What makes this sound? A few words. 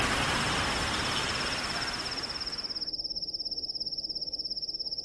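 insects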